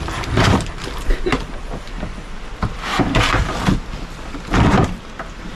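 Shoes being shuffled in a plastic storage crate and the crate slid under a bench seat: a few bursts of rustling, scraping and knocking.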